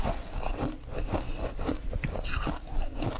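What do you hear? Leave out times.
Continuous crunching of freezer frost ice being bitten and chewed, with a spoon scraping and scooping through the frost in a plastic freezer drawer.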